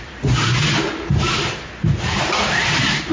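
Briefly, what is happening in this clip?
Irregular paper rustling, rubbing and light knocks as a self-adhesive wallpaper sheet is pressed and smoothed onto a ceiling by hand.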